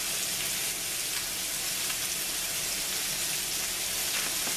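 Sliced bell peppers, onions and jalapeños sizzling steadily in hot olive oil in a skillet, with a few light pops.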